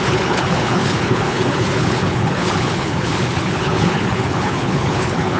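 Steady city street traffic noise, a continuous rumble of passing vehicles.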